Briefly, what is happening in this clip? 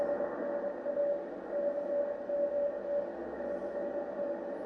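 Morse code (CW) received on a Yaesu FT-920 HF transceiver: a single mid-pitched tone keyed on and off in dots and dashes over a steady band of static hiss, with fainter tones of other signals underneath.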